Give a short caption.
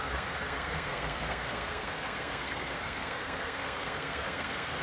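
Model electric train running around the layout track.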